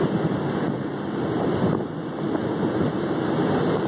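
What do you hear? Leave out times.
Wind buffeting the microphone on the open deck of a cruise ship at sea: a steady rushing noise.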